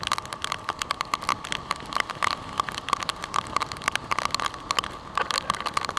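Raindrops striking the helmet-mounted camera's housing in a dense, irregular run of sharp ticks, over the wind and road noise of a motorcycle riding through heavy rain.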